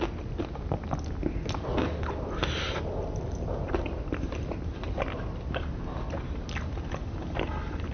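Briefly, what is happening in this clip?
Close-up chewing and mouth smacking from eating the last bits of instant noodles and tofu, with a wooden spoon scraping and tapping the plate. Sharp clicks are scattered throughout.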